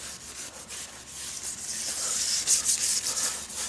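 A hand-held scrubber rubbed back and forth over a hard, glossy floor: a hissing scrape in quick repeated strokes, louder in the second half.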